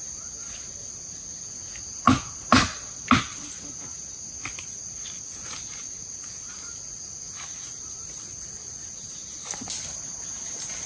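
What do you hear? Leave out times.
Steady high-pitched insect chorus, with faint scattered ticks and taps.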